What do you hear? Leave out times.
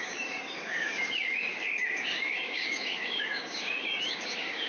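Many small birds chirping and calling at once, a dense chorus of short, quick chirps and pitch glides over a faint hiss.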